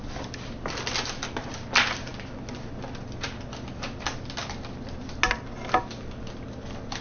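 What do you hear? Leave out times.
Irregular clicks, taps and clinks of a serving ladle and utensils against a cooking pot and a plate as oxtails are dished up, over a low steady hum.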